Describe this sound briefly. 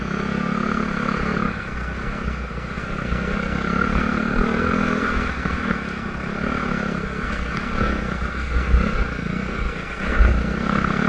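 Dirt bike engine running at low revs.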